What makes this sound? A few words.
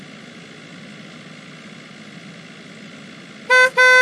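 car horn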